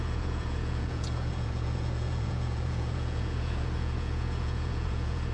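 Carrier heat pump outdoor unit running in heat mode: a steady low hum from the compressor and condenser fan. It runs on without short cycling.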